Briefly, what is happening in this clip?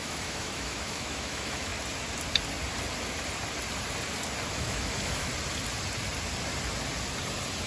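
Heavy thunderstorm rain pouring steadily, an even hiss of downpour on pavement and cars.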